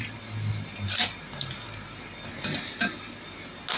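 A handful of light clicks and taps, the loudest one near the end, from handling around the model steam engine's boiler while it is being filled with water.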